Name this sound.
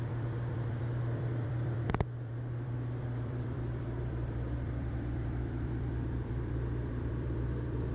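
machine hum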